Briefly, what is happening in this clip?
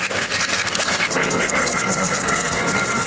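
Dozens of glass marbles rolling down a carved wooden wavy-groove slope, a dense rumble with constant clicking as they knock together and against the wood.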